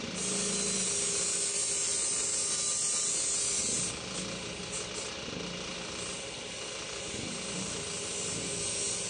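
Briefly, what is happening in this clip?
Electric grinder running with a steady hum.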